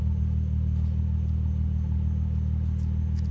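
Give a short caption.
BMW E36 M3's S52 straight-six through an aftermarket exhaust, idling steadily.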